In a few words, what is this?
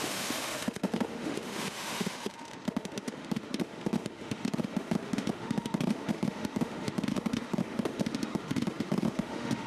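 fireworks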